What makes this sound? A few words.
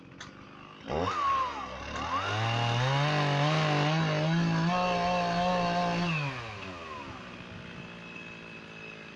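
chainsaw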